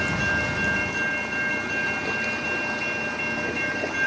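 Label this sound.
crossing bell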